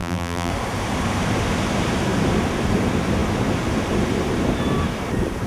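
Sea surf: waves washing and breaking in a steady rush, with wind.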